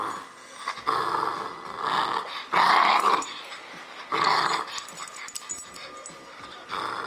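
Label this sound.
dog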